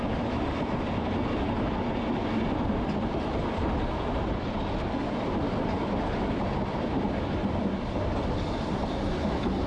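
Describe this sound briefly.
Manx Electric Railway tramcar running along the line: a steady noise of wheels on rails.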